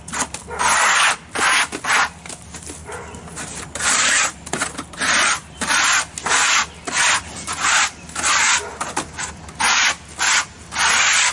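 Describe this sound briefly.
Rapid rasping strokes of a hand scraper across brick coated in partly set Type S mortar wash, scraping off the excess to expose the brick. The strokes come in quick runs with a few short pauses between them.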